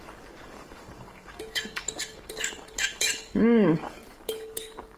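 A metal fork clinking and scraping against a white ceramic bowl of spaghetti: several light clinks, some leaving a short ring. A short wordless vocal sound, rising then falling in pitch, comes about three and a half seconds in and is the loudest sound.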